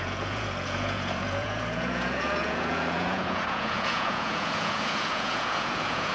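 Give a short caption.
Land Rover Series 2A's Holden straight-six engine running under load.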